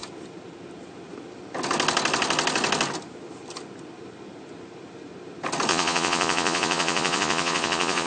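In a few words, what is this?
sewing machine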